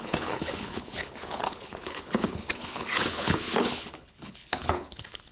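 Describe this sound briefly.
Paper leaflets and a plastic packaging bag being handled.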